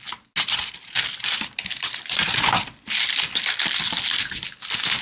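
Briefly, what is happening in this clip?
Foil trading-card packs crinkling and rustling in quick bursts as they are handled and pulled from the box.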